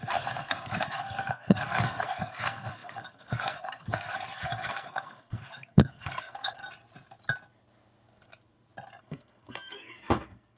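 Lots for a draw being shaken and stirred by hand in a container: a busy rattling, clinking clatter for about five seconds, then scattered single knocks and clicks as one is picked out.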